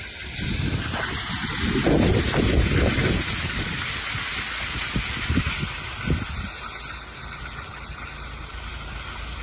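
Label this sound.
gushing water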